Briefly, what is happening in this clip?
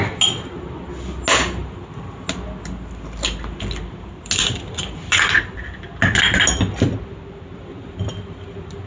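A fork clinks and scrapes against a bowl in irregular sharp clicks while grated zucchini and carrot are stirred.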